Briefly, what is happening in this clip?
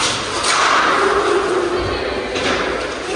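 Inline hockey play on a plastic tile rink in a large hall: sharp clacks of sticks and puck, three of them.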